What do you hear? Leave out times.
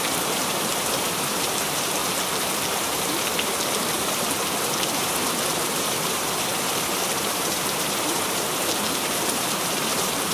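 Steady rain: an even hiss with a fine patter of drops.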